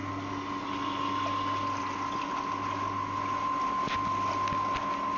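Hydraulics bench pump running with a steady hum while water gushes into a clear cylinder, churning and splashing into froth as it fills.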